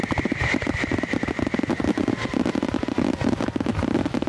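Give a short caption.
Fireworks display: a loud, continuous rapid volley of bangs and crackles as many comets and aerial shells are fired and burst at once.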